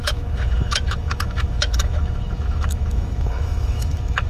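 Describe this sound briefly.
Irregular light clicks of an Allen key worked a turn at a time on a blend door actuator screw, the metal key ticking against the screw and housing, over a low steady hum.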